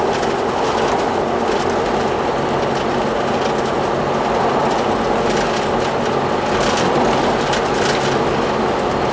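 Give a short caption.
Steady road noise inside a vehicle's cabin at highway speed: a constant drone of engine and tyres, with wind rushing past the windscreen.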